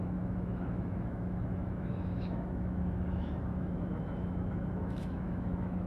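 Steady low engine drone with a constant humming tone, heard across harbour water, with a few faint short high sounds in the distance.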